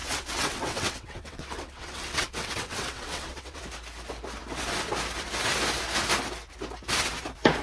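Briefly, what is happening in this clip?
Clear plastic wrapping rustling and crinkling as it is pulled off a new go-kart, with irregular knocks and bumps from the kart and its cardboard box being shifted.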